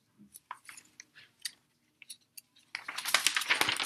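A page of a large picture book being turned: a few faint clicks and taps as the book is handled, then a longer crackling paper rustle starting about three seconds in as the big page is turned.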